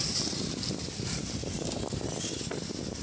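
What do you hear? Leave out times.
Wind buffeting the microphone, a loud, uneven low rumble with crackle that sets in suddenly just before and keeps going, with a fainter high hiss above it.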